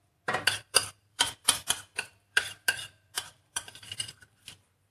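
A spoon scraping and knocking against plastic bowls while sambal matah is scooped from a mixing bowl into a small dish: a quick, uneven run of about a dozen sharp clinks and scrapes, with one more at the end.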